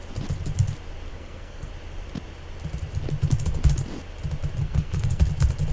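Typing on a computer keyboard in quick runs of keystrokes, breaking off after about a second and starting again about two and a half seconds in.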